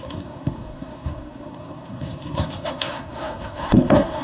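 Kitchen knife cutting a bream fillet on a wooden cutting board, with faint scraping strokes, then two sharp knocks of the blade against the board near the end.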